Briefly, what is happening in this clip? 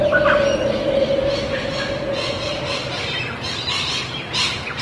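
A sustained droning chord that swells in and fades out.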